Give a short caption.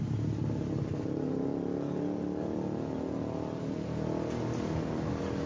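Motor vehicle engines running close by, their pitch rising and falling as traffic goes past.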